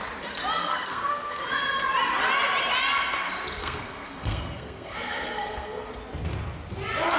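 A handball bouncing and thudding on a sports-hall floor as players dribble and pass, with players shouting across the echoing hall. Near the end the shouting gets louder as the attack reaches the goal.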